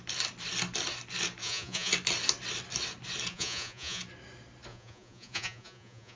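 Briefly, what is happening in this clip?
Coarse 100-grit stone on an MPower FastTrack Mk2 sharpener rubbed quickly back and forth over an old steel chisel's bevel, a rasping scrape with each stroke.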